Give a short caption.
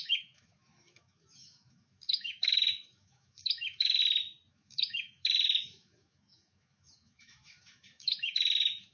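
Female red-headed prenjak (tailorbird) calling.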